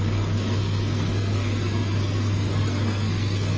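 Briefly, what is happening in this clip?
A steady low machine hum over constant background noise, unchanging throughout, with no starts, stops or clicks.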